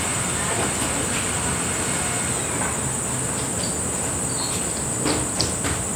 the AC unit flapping and grinding over a small patch marked off for the smokers